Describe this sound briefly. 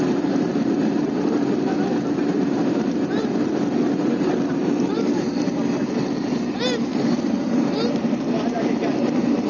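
Jet airliner cabin noise during the climb after takeoff: the steady, loud drone of the turbofan engines and airflow heard from a window seat, with faint passenger voices underneath.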